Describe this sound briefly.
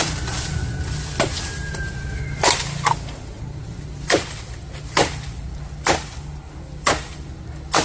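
Repeated chopping with a blade.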